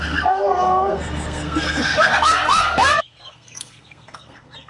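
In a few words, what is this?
dog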